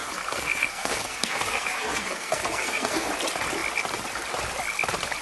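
Frogs croaking faintly at night by still water, one short call about every second.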